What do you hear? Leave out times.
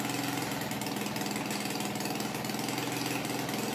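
A go-kart's 110cc single-cylinder four-stroke engine running loud and steady just after starting.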